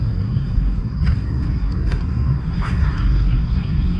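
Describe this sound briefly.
A chorus of insects and frogs: a steady high insect trill throughout, with short runs of quick chirping calls coming and going several times, over a steady low rumble.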